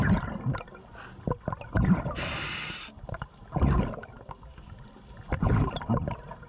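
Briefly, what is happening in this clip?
Scuba diver breathing through a regulator underwater: a short hiss on each inhalation.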